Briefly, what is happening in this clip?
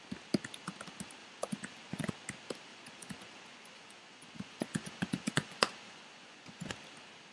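Computer keyboard being typed on: irregular runs of quick key clicks with short pauses between them.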